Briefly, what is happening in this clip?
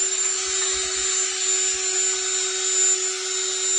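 Cordless drill running at a steady speed, spinning a cleaning rod inside a 20-gauge shotgun barrel to polish the bore with bore paste. A steady whine that holds one pitch.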